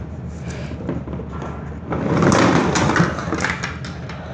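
A cardboard box being opened and plastic toy blaster parts sliding out and knocking together: a scraping, rustling clatter lasting about two seconds, starting about two seconds in.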